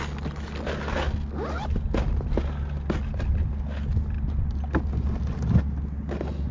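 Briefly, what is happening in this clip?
Tackle being rummaged on a boat deck: plastic bait packs rustling and many small clicks and knocks as a plastic bait box is handled.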